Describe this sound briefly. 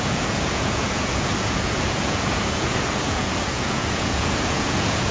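Waterfall and whitewater: a steady, even rush of water pouring over rock.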